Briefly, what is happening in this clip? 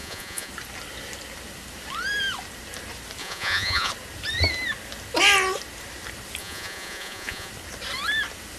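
Newborn kittens mewing in short, high-pitched squeaks, several times.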